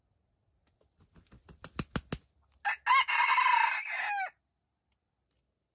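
Wild junglefowl rooster beating its wings in a quickening run of sharp claps, then giving one short crow that ends in a falling note.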